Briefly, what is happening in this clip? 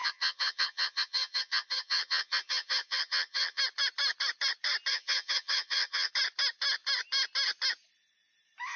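Junglefowl calls from a trapper's lure recording.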